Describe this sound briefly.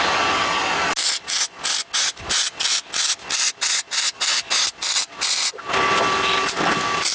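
Stick (arc) welding on a steel disc and tube.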